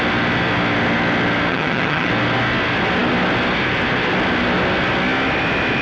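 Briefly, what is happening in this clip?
Electric motor and propeller of a ParkZone Super Cub model plane heard from its onboard camera in flight: a loud, steady drone with a few held tones, mixed with rushing wind on the microphone.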